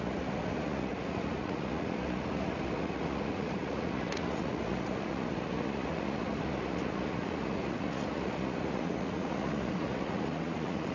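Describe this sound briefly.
Airbus A320 cabin noise on final approach: a steady rush of engine and airflow noise with a constant low hum under it.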